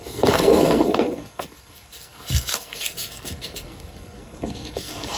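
Handling noise from gloved hands and a paper towel: a rustle about half a second in, then a few light clicks and taps, and a shorter rustle near the end.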